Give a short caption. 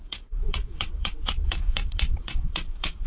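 Metal tent stake being hammered into the ground.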